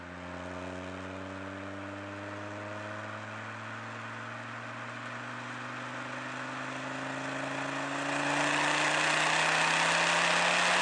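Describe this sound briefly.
Ford Focus ST's turbocharged five-cylinder engine and Milltek resonated exhaust, heard from inside the cabin. The engine note climbs steadily.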